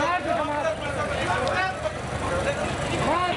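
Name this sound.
vehicle horn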